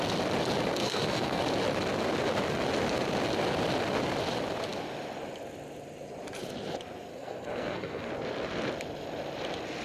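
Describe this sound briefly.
Wind rushing over the microphone of a camera on a moving Suzuki DR350 dirt bike.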